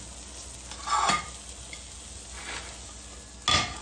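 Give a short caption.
Kitchen utensils knocking and clinking against a pan or dish several times.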